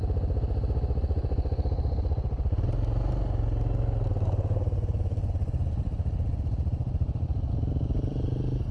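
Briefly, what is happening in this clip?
Single-cylinder enduro motorcycle engine, first running at low revs.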